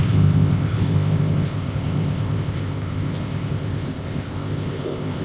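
A steady low engine hum, as from a motor running at a constant speed, with a few short, faint, high rising chirps over it.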